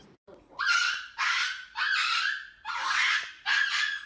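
A dog yelping and screaming in distress while held down for an injection at the vet: five loud, shrill yelps in quick succession, starting about a second in.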